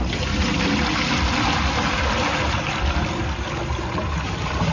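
Water trickling and splashing steadily.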